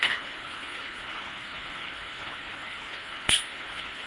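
Steady background hiss with a few short sharp clicks, a little cluster near the start and one more about three and a half seconds in, from hands handling plastic hair clips while a new section of hair is taken out.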